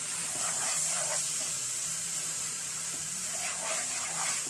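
Chopped cabbage, spinach and carrots sizzling with a steady hiss as they are sautéed in a pan on a gas burner, with a few soft scrapes of stirring at about a second in and again near the end.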